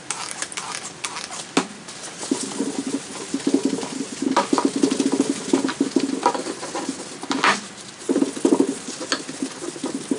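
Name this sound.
scratching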